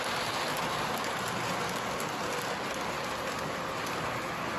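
Model train running on its track: a steady whirring noise of wheels and motor, with a few faint clicks, easing off slightly after the first second or two.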